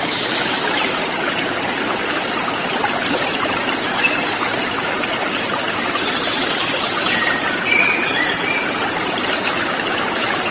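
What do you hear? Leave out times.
Steady running, trickling water, like a stream.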